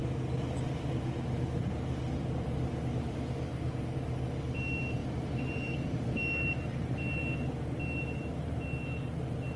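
Heavy equipment's reversing alarm beeping seven times, about one beep a second, over a steady engine drone.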